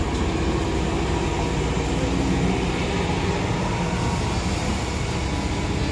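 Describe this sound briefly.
Kobelco SK210LC hydraulic excavator's diesel engine running steadily under load as the machine swings and digs.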